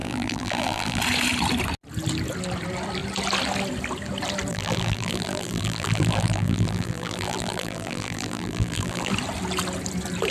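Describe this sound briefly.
Water lapping and trickling around a small outrigger canoe on calm water, with a few small splashes.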